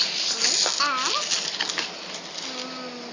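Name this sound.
child voice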